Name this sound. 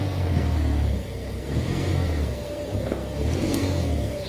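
car engine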